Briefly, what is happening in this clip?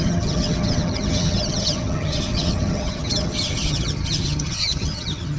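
A vehicle's engine humming steadily over a low rumble.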